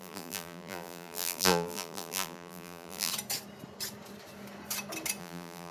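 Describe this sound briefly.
Steel trowel clinking and scraping against ceramic wall tiles and cement mortar. The sharp metal-on-tile clicks are irregular.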